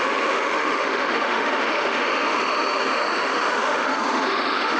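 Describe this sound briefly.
Radio-controlled model wheel loader's electric motors and hydraulic pump whining as it drives and works its bucket, with high tones that waver as it changes speed over a steady whirring noise.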